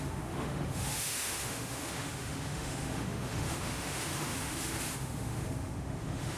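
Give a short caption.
Wind buffeting the microphone in gusts over the steady low hum of a boat's engine, with waves washing against the hull.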